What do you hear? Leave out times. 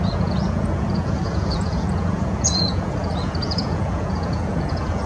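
Small birds giving thin, high calls over a steady low background rumble.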